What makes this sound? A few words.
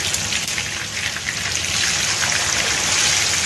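frying chicken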